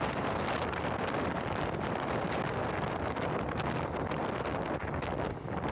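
Loud, steady wind noise buffeting the microphone of a phone carried on a moving vehicle: a continuous rushing with no breaks.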